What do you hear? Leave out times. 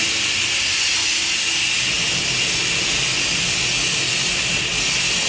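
Iwata airbrush hissing steadily as it sprays paint.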